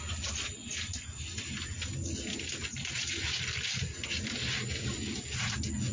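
Handling noise as a hand gropes for a four-day-old kitten in a plastic box and scoops it up: a run of short scratches and rustles of fingers, fur and loose litter on the plastic floor, thickest about two and a half to three and a half seconds in. A steady thin high tone runs behind.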